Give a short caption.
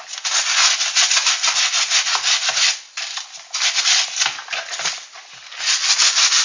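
A stiff plastic scrub brush scrubbing soapy rubber slides in a stainless steel sink, in runs of fast back-and-forth strokes with short breaks between them.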